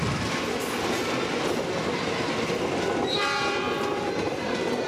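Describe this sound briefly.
Stainless-steel passenger coaches of a locomotive-hauled train rolling past close by, a steady rush of wheel and rail noise.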